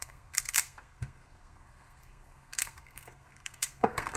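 Irregular sharp snips and clicks: small side cutters trimming the thin unused wires from a stripped USB cable, with tools and cable being handled on a desk.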